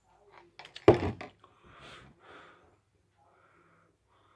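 A large plastic drinking cup set down on a surface with a sharp thump about a second in, after a few small sipping clicks, followed by a couple of soft breathy exhales.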